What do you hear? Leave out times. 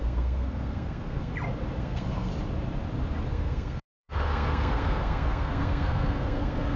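Steady wind and rolling noise on a bicycle-mounted action camera while riding alongside city traffic.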